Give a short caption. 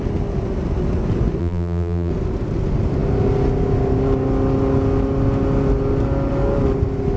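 Porsche 918 Spyder's V8 heard from the open cockpit while lapping a track. The engine note dips.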